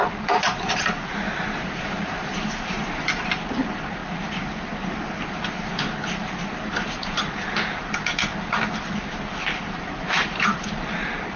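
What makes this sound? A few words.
metal tool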